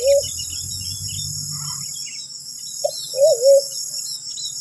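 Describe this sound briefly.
A pigeon cooing, short low two-part coos repeated about half a dozen times at irregular intervals, over a steady high drone of insects.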